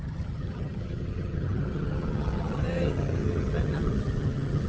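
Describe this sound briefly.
Steady low rumble of road traffic.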